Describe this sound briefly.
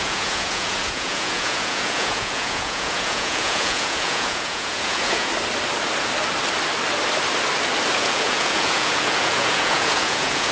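Steady loud rush of rough surf and breaking waves.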